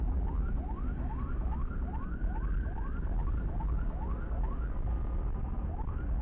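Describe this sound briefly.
Emergency siren heard from inside an ambulance cabin.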